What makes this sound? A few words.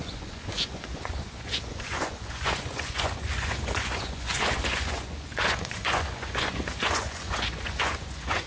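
footsteps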